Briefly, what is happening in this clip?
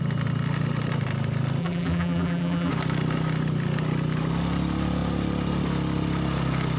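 Small single-cylinder four-stroke underbone motorcycle engine running while riding a rough dirt track.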